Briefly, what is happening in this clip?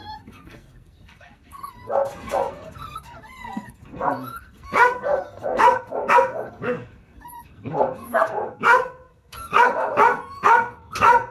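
Puppies about six weeks old yapping in quick runs of short, high barks.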